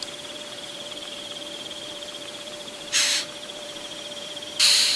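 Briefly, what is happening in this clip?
Beetle sound.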